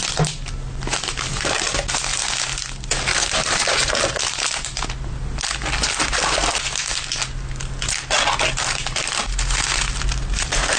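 Clear plastic zip-lock snack bags crinkling and rustling as they are handled and pressed into a cardboard box, in irregular stop-start bursts.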